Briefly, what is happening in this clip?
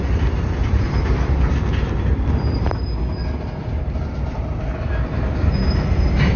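Freight train of tank cars rolling slowly past in reverse: a steady low rumble of steel wheels on rail, swelling now and then. Brief faint high squeals come from the wheels, and a single sharp click sounds late on.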